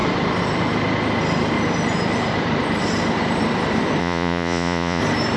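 Steady loud mechanical din in a car ferry's vehicle deck, with a faint steady high whine running through it.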